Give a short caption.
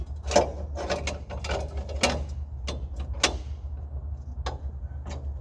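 A series of sharp clicks and knocks as the log and its clamps are worked on the sawmill bed, irregular.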